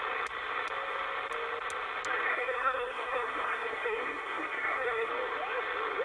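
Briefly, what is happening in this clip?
Lower-sideband voice traffic on a President Lincoln II+ CB radio as it is tuned up through the channels. Several distant stations brought in by skip propagation talk over one another in a pileup, with steady static hiss under them and a narrow, tinny radio sound.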